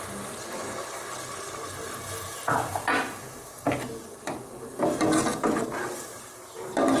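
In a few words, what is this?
cooking pot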